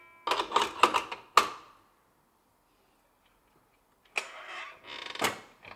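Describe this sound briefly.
Clicks and clatter as a dough hook is fitted to a stand mixer and the mixer head lowered over its stainless steel bowl; the first knock sets off a short metallic ring from the bowl. The mixer motor is not running.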